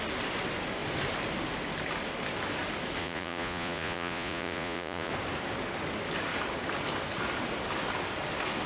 Fuxing Rd., 福興村 - Waterwheel
Waterwheel, Streams of sound, Hot weather
Zoom H2n MS+XY